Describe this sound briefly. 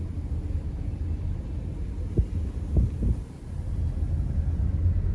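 Low, steady rumble of a car driving along a street, heard from inside the car.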